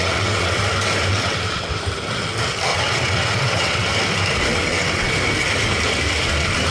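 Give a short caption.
Battery-powered motorised toy engines running on plastic track: a steady whir of small electric motors with the rattle of wheels and wagons over the track joints.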